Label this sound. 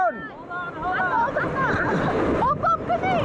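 river rapids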